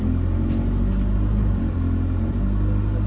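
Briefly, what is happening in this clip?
Alexander Dennis Enviro200 single-deck bus heard from inside the passenger saloon, its engine and drivetrain running under way. The engine note changes in steps.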